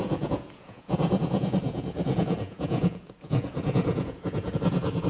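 Hand keyhole saw cutting through drywall, quick back-and-forth strokes in runs, with a short pause about a second in.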